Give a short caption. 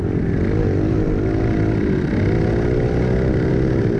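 Pit bike engine revving up and down as it is ridden hard around a dirt motocross track, pitch rising and falling with each burst of throttle and shift.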